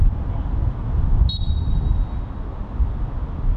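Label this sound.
whistle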